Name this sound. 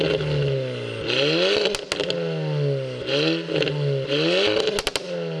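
car exhaust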